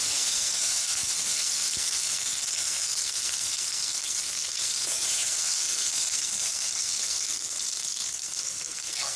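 Chopped garlic frying in hot cooking oil in a stainless-steel pot, a loud sizzle that starts all at once and slowly dies down. A fresh burst of sizzling comes about halfway through.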